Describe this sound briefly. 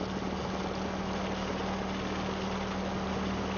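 A Cessna's piston engine and propeller idling steadily, heard from inside the cabin.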